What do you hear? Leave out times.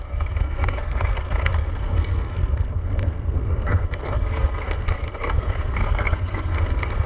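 Mountain bike riding fast down a dirt and gravel forest trail: wind buffeting the microphone as a heavy rumble, tyres on the dirt, and frequent clicks and clatters as the bike rattles over bumps.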